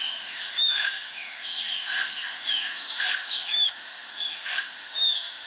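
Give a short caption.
Channel-billed toucan (ariel form) croaking.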